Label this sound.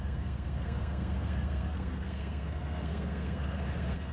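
freight train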